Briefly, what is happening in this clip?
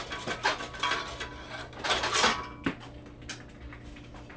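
Homemade wooden bucksaw cutting a branch.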